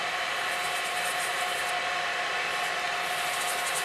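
Steady air hiss with a faint steady hum, the room tone of a clean room's ventilation.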